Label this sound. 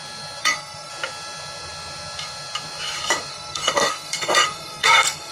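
spoon stirring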